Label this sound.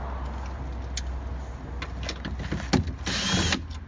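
cordless drill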